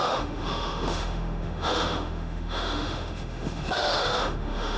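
A person breathing close to the microphone: three audible breaths about two seconds apart, over a faint steady low hum.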